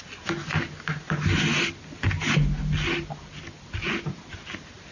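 Plastic weaving needle and wool on a cardboard loom: a few light clicks as the needle and fingers catch the taut warp strings, then soft rubbing swishes as the wool is drawn through them.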